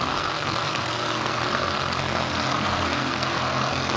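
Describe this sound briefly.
Two supercharged funny car engines running at the starting line.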